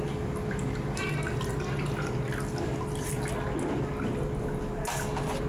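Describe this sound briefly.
Water dripping and splashing.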